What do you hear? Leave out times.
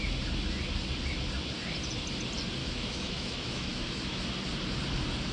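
Steady low rumble and hiss of outdoor background noise.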